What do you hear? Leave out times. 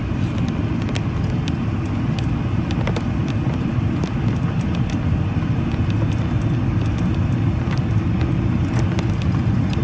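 Cabin noise of a Boeing jet airliner on final approach and landing.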